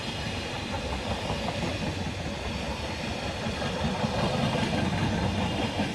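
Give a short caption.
A Class 56 diesel locomotive approaches and runs through hauling empty intermodal flat wagons.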